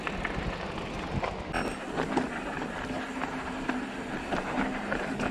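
Mountain bike, a Rocky Mountain Element C70, rolling over a rough trail: tyre noise with frequent clicks and rattles, and wind on the microphone. A faint steady hum joins about one and a half seconds in.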